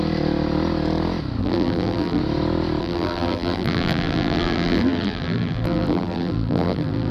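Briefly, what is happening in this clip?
Four-stroke enduro motorcycle engine revving up and down as the rider works the throttle on a trail ride.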